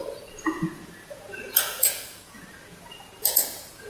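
Computer mouse button clicks: two quick pairs of sharp clicks about a second and a half apart, over near silence.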